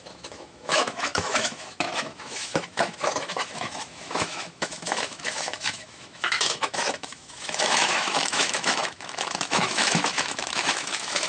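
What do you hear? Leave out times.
Clear plastic zip bags and bubble wrap crinkling and a cardboard box being opened and handled, in irregular rustling bursts with small clicks and knocks.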